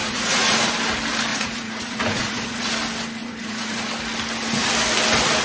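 Rustling and crinkling of the plastic protective bag as it is pulled off a Thermomix TM6 food processor, in uneven swells.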